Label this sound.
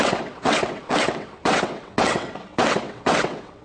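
handgun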